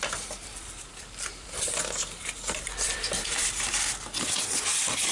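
Paper trimmer's sliding blade cutting a strip of gold cardstock, a faint scratchy hiss, then paper rustling as the cut strip is lifted off near the end.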